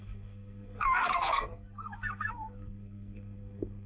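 Domestic turkey gobbling: a loud, rapid warbling gobble about a second in, then a shorter, quieter one, over a faint steady low hum.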